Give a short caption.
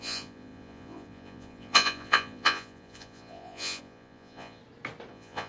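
Stainless steel ladle clinking against a ceramic bowl as lobster meat and broth are ladled in.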